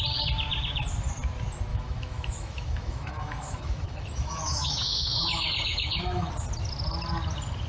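A songbird singing a rapid high trill twice, each lasting about a second and a half, with a fainter trill near the end, over a steady low rumble.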